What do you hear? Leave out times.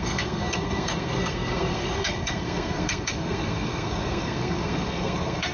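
Flat metal spatula scraping and tapping on a large flat griddle (tawa) as a thick layer of pav bhaji is spread and worked.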